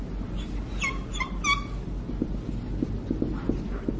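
Whiteboard marker squeaking on the board in a quick run of short, high, pitched squeaks about a second in, then faint light ticks of the marker as the writing goes on.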